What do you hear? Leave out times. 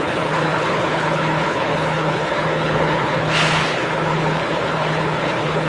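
Steady mechanical drone of circus machinery, which the filmer believes is running down below.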